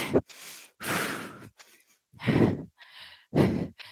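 A woman breathing hard from exertion, with three or four loud, audible breaths about a second apart.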